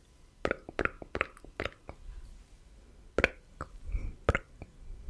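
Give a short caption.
Close-miked mouth sounds: slow, wet tongue clicks and lip pops ("tk tk"), coming in short irregular clusters with brief pauses between.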